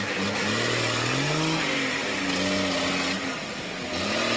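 Engine of a Nissan off-road trial truck revving hard under load as it claws out of a dirt hole. The revs climb about a second in, hold, then fall away and pick up again near the end.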